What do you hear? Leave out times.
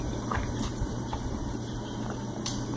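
Person slurping and chewing jjajangmyeon (Korean black bean noodles) close to the microphone: wet, squishy mouth sounds with scattered sharp clicks, over a faint steady low hum.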